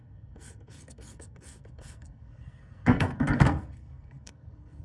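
A series of short hissing squirts, typical of a trigger spray bottle of leak-detection bubble solution being applied to a refrigerant flare joint. About three seconds in comes a louder scuffing burst, in two pulses, lasting under a second.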